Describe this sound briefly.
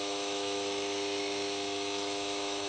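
Bosch stand mixer's motor running steadily with a constant whine, its whisk beating a chocolate-cake batter of eggs, sugar, milk and oil in a steel bowl.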